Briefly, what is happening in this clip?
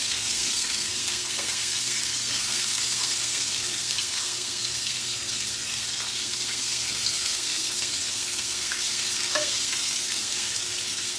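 Cherry tomatoes and lemon zest frying on high heat in bacon fat and butter in a large pan: a steady sizzle with scattered spits and pops. A spatula stirs and scrapes through the pan.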